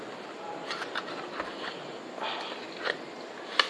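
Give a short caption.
Light clicks and scrapes of a Kingston SSD and its drive bracket being handled and fitted together.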